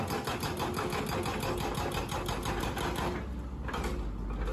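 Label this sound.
hydraulic breaker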